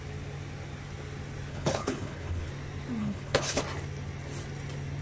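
A metal utensil clinking against a pot of steaming soup, in two quick pairs about a second and a half apart, over a steady low hum.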